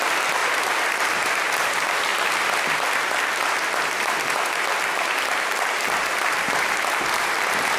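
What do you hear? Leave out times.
Audience applauding steadily, a dense even clapping that holds at the same level throughout.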